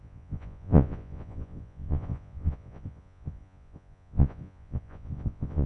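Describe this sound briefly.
Soft, irregular thumps and clicks of a phone being handled and moved while filming, with a faint low rumble between them.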